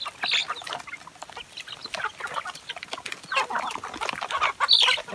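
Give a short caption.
A flock of young chickens clucking and calling continuously as they crowd together pecking at feed.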